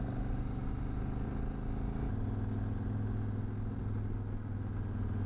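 KTM 1190 Adventure R's V-twin engine running steadily as the motorcycle rides uphill, with road and wind noise. The engine note shifts slightly about two seconds in.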